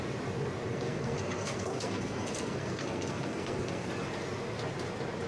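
Aggregate hopper wagons of a freight train rolling past: a steady rumble of steel wheels on rail, with a run of sharp metallic clicks about one and a half seconds in.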